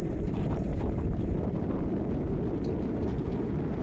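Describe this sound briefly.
Ride in an open motor rickshaw: steady wind buffeting on the microphone mixed with the vehicle's running noise.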